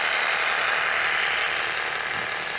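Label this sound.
air compressor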